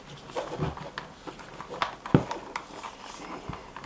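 Hands handling a plastic 12-volt tire inflator and its braided air hose: scattered light clicks, knocks and rustling, with one sharper knock a little over two seconds in.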